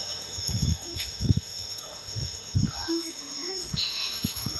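Crickets chirping steadily in a high, fast-pulsing trill, with scattered faint low thumps and rustles.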